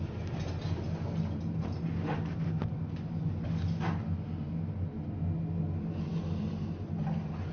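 A steady low hum, with a few faint brushing sounds from hands working painter's tape on a freshly tiled shelf: one at the start, one near the middle and one a couple of seconds later.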